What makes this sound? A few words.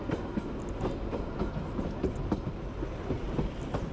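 train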